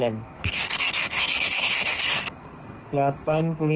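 A scratchy rubbing noise lasting about two seconds, from a hand sliding across the iPad's glass screen while the worksheet view is zoomed in.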